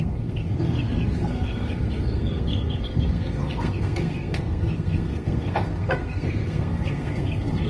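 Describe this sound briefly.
Aseel hen clucking softly around her chicks.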